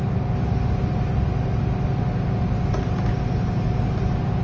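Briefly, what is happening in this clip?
Scania K410EB6 coach with Caetano Levante 3 body heard from inside the passenger cabin while under way: a steady low diesel drone with road noise and an even, steady hum above it, with no change in speed or gear.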